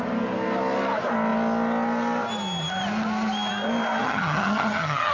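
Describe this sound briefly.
Rally car engine revving hard and changing gear.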